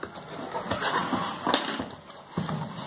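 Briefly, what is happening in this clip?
Cardboard box being opened by hand: flaps scraping and rubbing, with several sharp clicks and taps.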